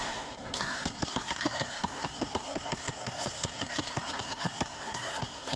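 Airsoft gun firing a rapid string of shots, about five a second, starting about half a second in and continuing without a break. A brief rush of noise comes before it.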